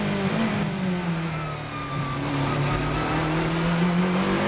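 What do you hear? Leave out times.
Ferrari 458 Italia GT3's V8 engine heard on board at racing speed: loud, revving up and dropping back with each quick upshift.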